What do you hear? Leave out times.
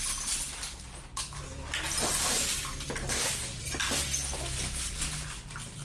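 Loose plastic Lego bricks clattering and rattling without a break as handfuls are scooped up from a pile on the floor and put away.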